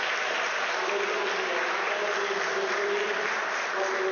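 Audience applauding, steady and dense.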